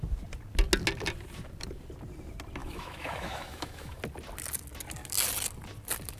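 Handling noise on a boat deck: a knock about half a second in, then small clicks and scrapes, with water splashing in a minnow bucket as a hand reaches in for a live minnow.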